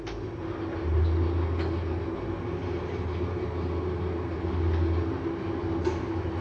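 Schindler 3300 MRL passenger lift travelling upward, heard inside the car: a steady hum with a low rumble that grows stronger about a second in, and a few faint clicks.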